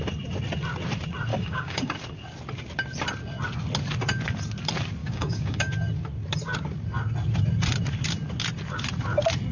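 Ratchet wrench clicking in short runs of quick ticks as a socket on an extension turns a track roller's centre bolt; the ticks start about a third of the way in and come fastest near the end.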